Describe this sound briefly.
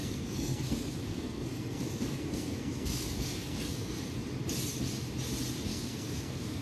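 Freight train of tank wagons rolling past: a steady rumble of wheels on rail, with rattles and sharp clanks from the wagons.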